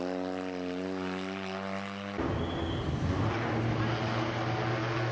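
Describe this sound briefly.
Fiat 126p rally car's air-cooled two-cylinder engine running at held, steady revs through long stretches.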